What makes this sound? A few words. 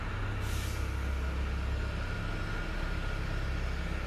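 bus engine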